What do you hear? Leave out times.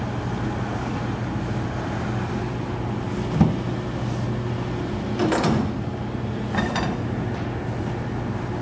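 Automatic noodle-dough sheeting machine running with a steady hum as its rollers and conveyor roll out a sheet of ramen dough. About five short clatters fall at irregular intervals.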